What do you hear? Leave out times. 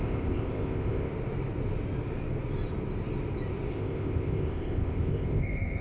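MTR Island Line M-Train heard from inside the car while running through a tunnel: a steady rumble of wheels and traction motors.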